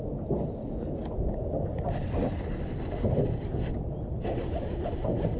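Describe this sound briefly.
Wind buffeting a body-mounted camera's microphone: a loud, steady low rumble.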